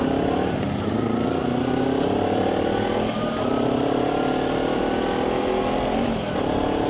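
Motorcycle engine accelerating away, heard from the rider's seat: the pitch climbs, drops at an upshift about three seconds in, climbs again, and drops at a second upshift near the end.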